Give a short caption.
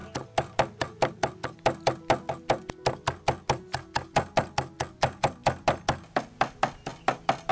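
A cleaver chopping soaked dried red chilies on a thick wooden chopping board.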